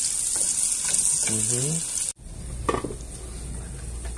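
Garlic cloves, onion and dried red chiles sizzling in hot oil in a frying pan: the start of a sofrito. The loud sizzle drops abruptly about halfway through to a quieter hiss with a low hum and a single knock.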